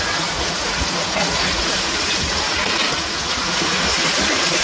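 Gravy frying softly in an aluminium karahi as ground saag greens are tipped in and worked in with a metal ladle, with a few ladle knocks against the pan, the loudest about two and a half seconds in.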